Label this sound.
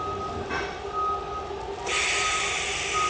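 TIG welder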